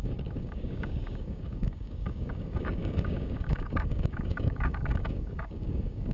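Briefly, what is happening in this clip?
Wind rushing over the microphone of a camera trailing on a line from a paraglider in flight, a heavy low rumble with frequent irregular light clicks and knocks.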